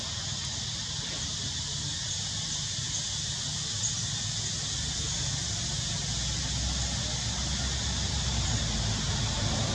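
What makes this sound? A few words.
vehicle engine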